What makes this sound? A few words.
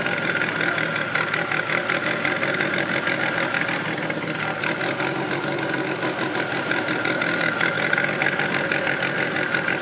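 car engine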